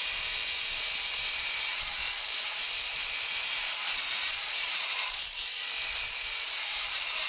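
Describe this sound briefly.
Angle grinder running steadily, its abrasive disc grinding into a steel crowbar: a high whine over a rasping hiss.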